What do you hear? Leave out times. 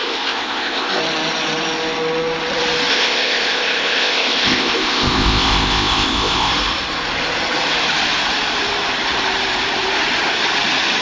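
Rollers of a long roller slide running under a rider at speed.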